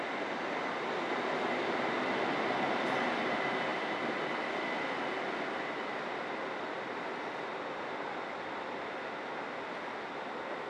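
A train running past on the rails, a steady rumble of wheels and running gear that swells to its loudest about three seconds in and then slowly eases off. A faint high whine sounds under it near the middle.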